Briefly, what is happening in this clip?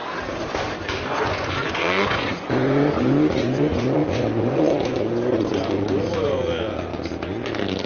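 Mitsubishi Lancer Evolution rally car's turbocharged four-cylinder engine approaching and passing.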